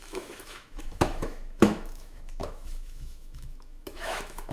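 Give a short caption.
Plastic wrapping and trading-card packs crinkling and tearing as a cardboard box of card packs is unwrapped and emptied by hand, with irregular clicks and taps as packs are handled and set down.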